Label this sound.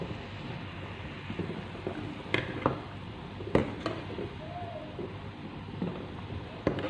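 ladle stirring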